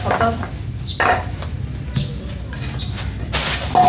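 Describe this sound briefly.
Plastic shopping bags and wrapped parcels rustling and crinkling as clothes are pulled out and handled, with short sharp crackles and knocks.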